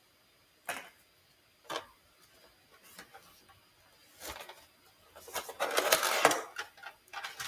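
Gloved hands handling a plastic Foley catheter kit tray: a few light clicks and taps about a second apart, then a couple of seconds of crinkling packaging rustle past the middle.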